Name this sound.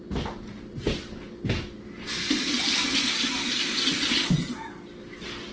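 water tap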